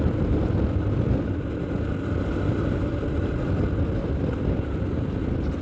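Moto Morini X-Cape 650 parallel-twin motorcycle cruising at road speed, its engine running steadily under the rush of riding, heard from a helmet-mounted camera.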